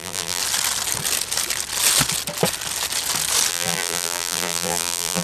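Dragon fruit being peeled by hand and sliced: steady crinkling and rustling of the skin pulling away, with a few sharp clicks of the knife on the board, the loudest about two and a half seconds in.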